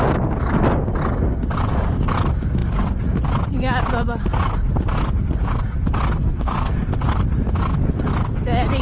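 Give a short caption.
Thoroughbred gelding galloping on grass.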